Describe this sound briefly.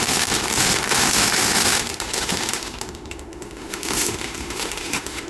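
Clear plastic wrapping crinkling and tearing as it is pulled off a plastic toy shopping cart.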